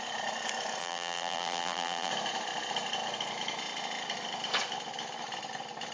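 A Sachs Balboa 50cc moped's small two-stroke engine running steadily during a short, slow ride. It cuts off abruptly near the end as it is switched off.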